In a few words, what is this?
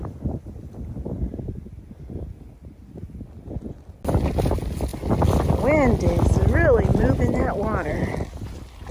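wind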